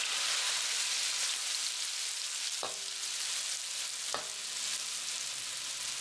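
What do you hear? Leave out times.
Ground chili, garlic and onion spice paste sizzling in hot oil in a metal wok. A metal spatula stirs and scrapes it, with many sharp taps and scrapes against the pan.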